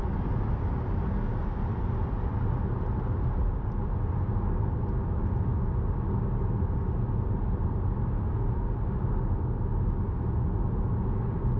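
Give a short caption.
Car travelling at a steady speed on a dual carriageway: constant low road and tyre noise with engine hum.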